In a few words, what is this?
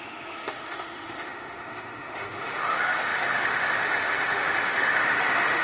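sewing machine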